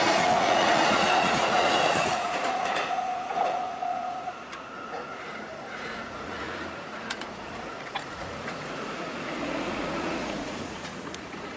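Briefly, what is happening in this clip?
JR East E233-series electric commuter train passing close by at a level crossing: loud rumble and wheel clatter on the rails.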